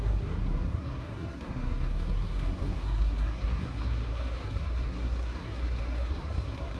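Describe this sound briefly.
Steady outdoor background rumble that swells and falls at the low end.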